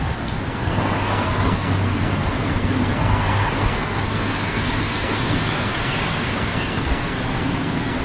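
Road traffic going by in a steady wash of noise, with a vehicle's low engine hum in the first half. A single short click comes near the end.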